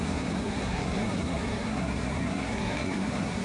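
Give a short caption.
A steady, low mechanical drone holding one constant pitch with several overtones, over a rumbling undertone.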